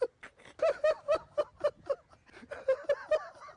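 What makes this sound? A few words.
laughter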